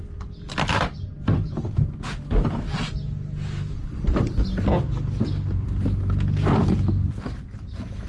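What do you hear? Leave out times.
Hand tools clinking and rustling while someone rummages through a soft tool bag and handles a plastic tool case: a run of scattered knocks and clatters.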